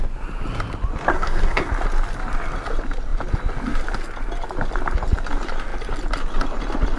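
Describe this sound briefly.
Electric mobility scooter running along a dirt and gravel path, its tyres crackling over dry leaves and grit, with many small clicks over a steady low rumble.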